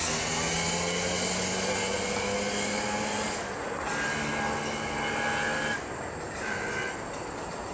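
A steady mechanical hum and hiss that changes pitch a few times, with one or two faint sharp clicks of a tennis ball being struck by a racket.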